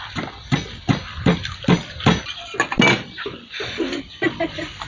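Knife chopping vegetables on a wooden chopping board: steady knocks about two a second, ending with a heavier chop about three seconds in, then only a few faint knocks.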